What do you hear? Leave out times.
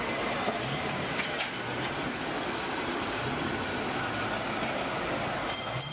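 San Francisco cable car street noise: a steady rumbling clatter with a thin, steady high whine through the first two-thirds.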